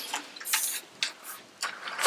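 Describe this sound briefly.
Reed lashing being worked around a basket rim and pulled through between the spokes: a run of short scraping and rustling strokes of reed rubbing on reed.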